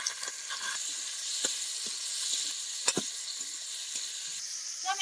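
Chopped tomatoes sizzling as they hit hot mustard oil with onions in a kadai, a steel spatula stirring and scraping against the pan, with one sharper scrape about two and a half seconds in.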